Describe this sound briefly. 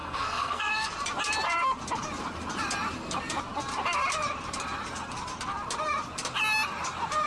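Many caged laying hens clucking and calling at once in a dense, constant chatter, with louder squawks standing out now and then. A low steady hum runs underneath.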